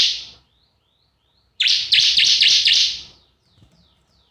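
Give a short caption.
Bar-winged prinia (ciblek) singing.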